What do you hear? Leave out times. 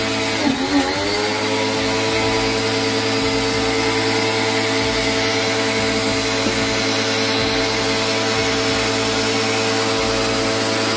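Black & Decker electric pressure washer running steadily with an even motor-pump hum.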